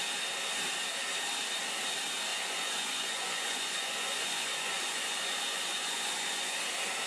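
Hand-held hair dryer blowing steadily on a wet watercolour painting to dry the wash, a rush of air with a steady high whine from its motor.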